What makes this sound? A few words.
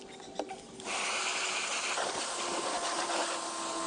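pressure washer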